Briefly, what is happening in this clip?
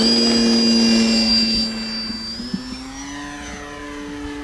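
Electric RC bush plane's motor and propeller running on a 6-cell battery, throttled up for a takeoff run.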